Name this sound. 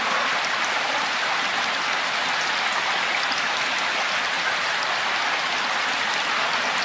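rain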